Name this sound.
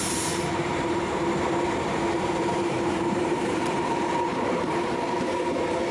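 train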